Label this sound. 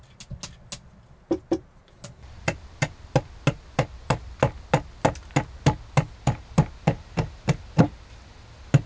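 mallet and chisel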